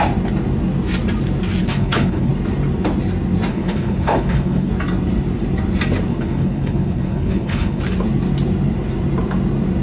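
Scattered light clicks and knocks of metal and plastic as a headlight is unfastened and pulled from a pickup's front end, over a steady low hum.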